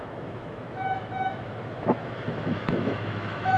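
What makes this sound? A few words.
train horn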